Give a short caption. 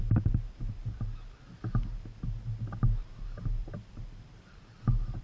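Irregular low knocks and rumbles of water slapping against a plastic fishing kayak's hull, carried through a camera mounted on the kayak.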